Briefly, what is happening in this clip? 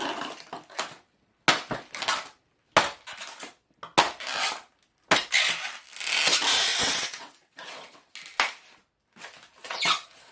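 Foam-and-plastic radio-controlled model aeroplane being crushed underfoot by high-heeled shoes, making irregular crunching and cracking.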